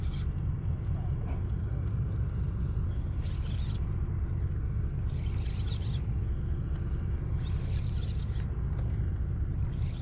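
Steady low rumble of a boat engine running, with short hissing swishes about every two seconds.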